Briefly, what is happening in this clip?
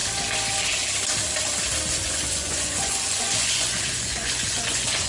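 A fish fillet sizzling as it fries in a pan, with a spatula scraping and knocking against the pan now and then.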